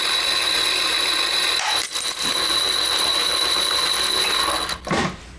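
Worn bimetal hole saw spinning in reverse, scraping through the bottom of a Pyrex dish in a silicon carbide and water slurry: metal on glass, a steady gritty grinding with a high whine. It falters briefly about one and a half seconds in and stops about four and a half seconds in.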